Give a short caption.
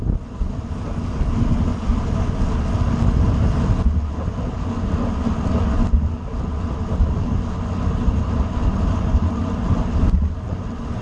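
Wind rushing over the microphone of a camera mounted on a road bicycle riding fast on asphalt: a steady, loud, low rumble.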